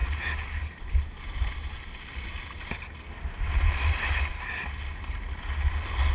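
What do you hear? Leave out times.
Wind buffeting the GoPro Hero 2's microphone in uneven low gusts, with the hiss and scrape of skis running over packed snow on a fast descent.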